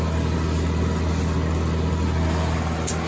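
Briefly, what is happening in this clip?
Electric fan heater running: a steady low hum with an even rush of air from its fan.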